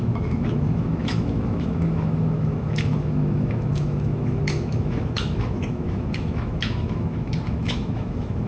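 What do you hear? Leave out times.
Close-up eating sounds: chewing mouthfuls of whelk spaghetti, with scattered sharp clicks of a metal fork and spoon against ceramic plates.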